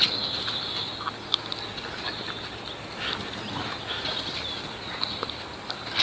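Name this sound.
dog paws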